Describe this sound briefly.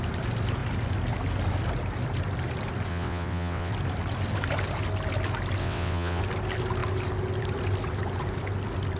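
River water lapping and splashing at the Rhine bank.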